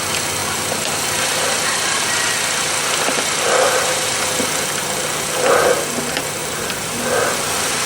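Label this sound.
breathing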